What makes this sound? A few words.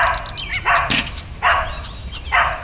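dog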